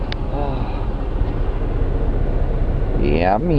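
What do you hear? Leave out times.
Steady low rumble of a semi-truck's diesel engine heard from inside the cab, with a few short bursts of voice over it.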